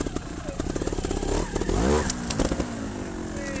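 Trials motorcycle engine idling with even, rapid firing pulses, then given a sharp blip of throttle about two seconds in, its pitch falling away slowly afterwards.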